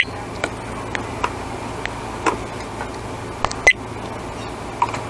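Sharp clicks and ticks of a small screwdriver working at the plastic housing of a Yamaha Aerox scooter's panel gauge as it is being taken apart. A quick cluster of clicks comes right at the start, two louder ones about three and a half seconds in, and fainter single ticks fall between.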